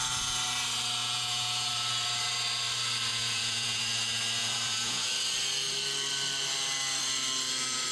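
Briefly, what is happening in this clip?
Handheld angle grinder cutting through a tile, running steadily under load with a steady motor whine.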